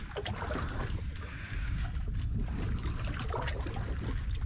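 Wind buffeting the microphone in a low, uneven rumble aboard a small open fishing boat, with faint scattered knocks and clicks from the boat and tackle.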